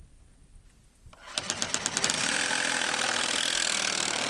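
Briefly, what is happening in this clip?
Reciprocating saw cutting through PVC pipe.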